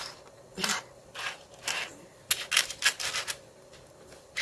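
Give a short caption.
Dirham coins clinking and scraping on a wooden desk as they are slid off a pile and counted by hand, in quick irregular clicks with short pauses.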